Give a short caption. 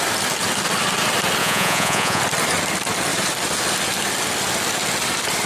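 Steady rushing noise of riding along a road: wind on the microphone mixed with road noise, with a faint low hum and a few light clicks.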